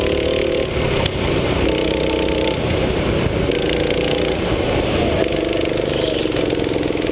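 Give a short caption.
Go-kart engine running hard under the driver, its pitch rising and falling over and over as the throttle is opened on the straights and eased for the corners.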